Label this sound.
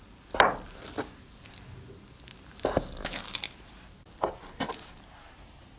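knife cutting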